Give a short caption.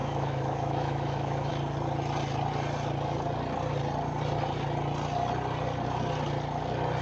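Suzuki Quad Runner LT160 ATV's single-cylinder four-stroke engine running under way across rough grass.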